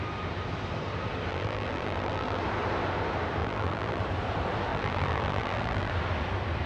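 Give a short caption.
Airbus A330-300 Rolls-Royce Trent 700 jet engines spooling up to takeoff thrust: a whine that climbs steadily in pitch over a rumble that grows louder as the airliner starts its takeoff roll.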